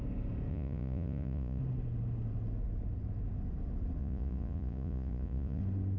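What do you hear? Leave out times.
Car engine and tyre-on-road noise heard from inside the cabin while driving, a steady low rumble with the engine hum rising and falling in pitch as the throttle changes.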